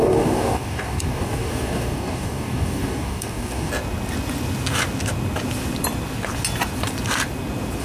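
Scattered light clicks and clinks of an air filter housing and screwdriver being handled and fitted onto a small engine's carburetor, over a steady low background hum, with a brief louder rushing noise at the very start.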